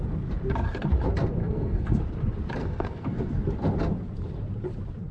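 Wind buffeting the microphone on a boat at sea, with the rush of the boat and water and several scattered knocks.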